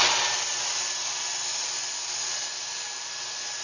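Work Sharp Ken Onion Edition powered belt sharpener running, with a steel knife edge held against its moving abrasive belt: a steady grinding hiss as the blade is sharpened, with extra passes where no burr has formed yet.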